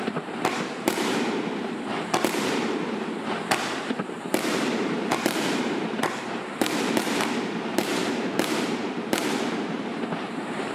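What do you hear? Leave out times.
Spectra 'Illumination' 28-shot fireworks cake with 38 mm and 48 mm tubes, firing.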